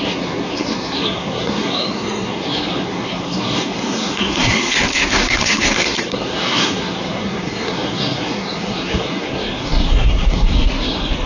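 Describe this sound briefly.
Outdoor ambience of small birds chirping and calling over a steady hiss.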